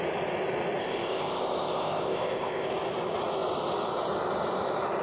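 Handheld gas torch burning steadily, a constant rushing hiss of its flame playing on the melting polymer magazine.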